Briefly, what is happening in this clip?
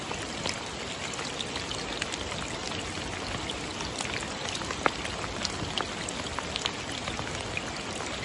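Steady rain falling on a wide puddle covering a road: a dense, even patter of drops hitting the water, with a few sharper single drops standing out now and then.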